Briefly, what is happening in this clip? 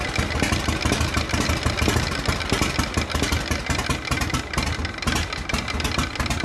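1999 Harley-Davidson FXSTC Softail Custom's 45-degree V-twin idling, the Harley three-beat (sanbyoshi) lope at a steady level throughout. The idle is super slow, so slow you can't tell whether it will stall or keep running.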